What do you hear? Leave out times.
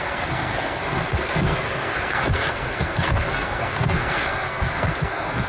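Fast river current rushing and splashing around an inflatable kayak, with irregular low thumps and wind on the microphone.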